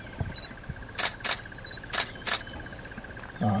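Camera shutters clicking four times, in two quick pairs about a second apart, over a faint steady high pulsing drone.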